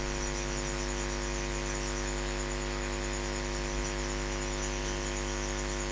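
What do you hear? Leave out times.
Steady electrical mains hum with a stack of its harmonics.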